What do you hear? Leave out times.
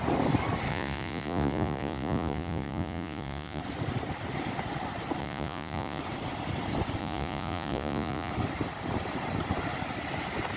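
Surf breaking on a sandy beach, with wind noise on the microphone.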